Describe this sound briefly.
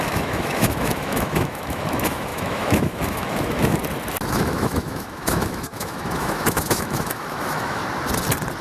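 Storm wind and heavy breaking surf: a continuous rushing noise that surges and falls back unevenly.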